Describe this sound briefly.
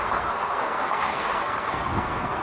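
Steady rushing noise of ice skates gliding and scraping on a rink, with air rushing over a helmet-mounted camera's microphone as the wearer skates.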